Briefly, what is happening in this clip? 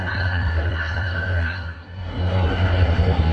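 EMD GT26CW-2-based NGT26CW-3 diesel-electric locomotive standing with its V16 two-stroke diesel engine running at idle.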